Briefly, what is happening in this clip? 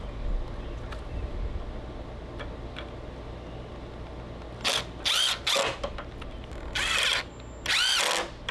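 Cordless drill driving screws into wood in short runs.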